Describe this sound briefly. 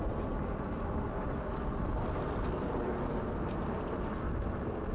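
Wind rushing over the microphone and tyre noise from a Lectric XP electric bike rolling along a concrete path.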